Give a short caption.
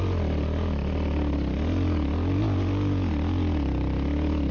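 Single-cylinder engine of a 2017 Honda Grom with an Arrow X-Kone exhaust, pulling along a dirt trail with the throttle rising and falling.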